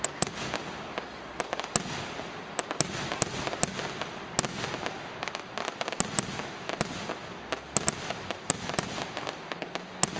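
Fireworks display: shells and firecrackers going off in a rapid, irregular run of sharp bangs and pops, several a second, over a steady crackling hiss.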